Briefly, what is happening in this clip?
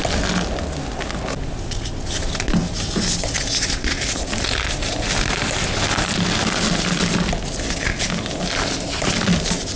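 Hands squeezing and crumbling gym chalk in loose powder: soft, dusty crunching with sharp crackles now and then.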